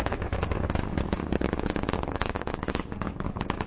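Falcon Heavy rocket's 27 Merlin 1D engines at full thrust during ascent, heard from the ground: a loud, deep rumble dense with sharp crackling pops.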